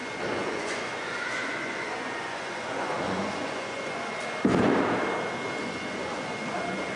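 A bowling ball dropped onto the lane with a sudden thud about four and a half seconds in, rolling down the lane and crashing into the pins near the end, over the steady background din of a bowling alley.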